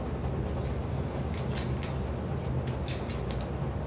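Steady low hum under scattered small clicks and taps of metal instruments being handled, with a quick cluster of clicks about three seconds in.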